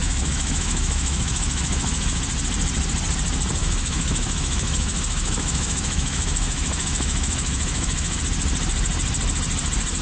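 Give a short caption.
Helicopter engine and rotor running steadily: a constant loud drone with a steady high hiss on top.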